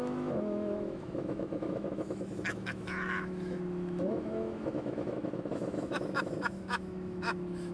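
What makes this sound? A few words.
car engine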